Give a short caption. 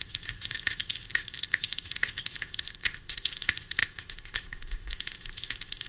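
Continuous typing on a Qneko 60% mechanical keyboard: lubed, heavily broken-in Cherry MX Red linear switches in an aluminium plate on a gummy O-ring mount, with GMK ABS keycaps and Cherry clip-in stabilizers. A steady stream of key clacks with a few brief pauses.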